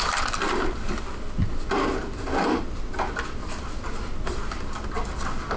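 Foil wrapper of a trading-card pack crinkling as it is pulled open, then a stack of baseball cards being slid and flipped through by hand, with scattered soft scrapes and ticks.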